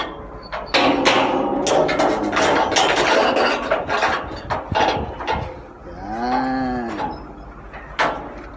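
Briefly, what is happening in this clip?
A hammer striking nails into a wooden fence post and metal rail, many blows in uneven runs.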